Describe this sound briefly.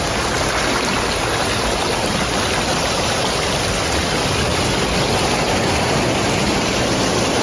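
Sea waves breaking and washing up the shore.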